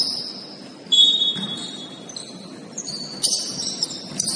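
Basketball shoes squeaking on the court as players cut and stop, in several short, high-pitched squeals, with a few knocks among them.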